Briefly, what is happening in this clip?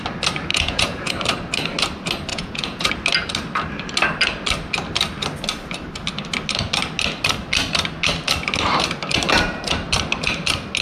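Hydraulic shop press with a 12-ton bottle jack being pumped, clicking in a fast, even rhythm as it presses a drawn-cup needle roller bearing into an NP435 transmission case.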